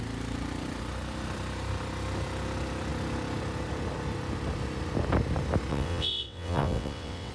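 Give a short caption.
Bajaj Pulsar 220F motorcycle's single-cylinder engine running under way.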